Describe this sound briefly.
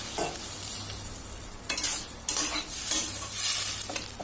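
Bottle gourd and chickpea curry sizzling in a steel kadai just after a splash of water hits the hot oil, the sizzle fading as it goes. A flat metal spatula stirs and scrapes against the pan several times.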